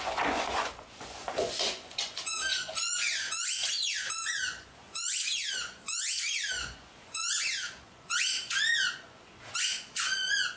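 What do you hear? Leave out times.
Squeaky toy tennis ball squeaking in quick runs as a dog chews it.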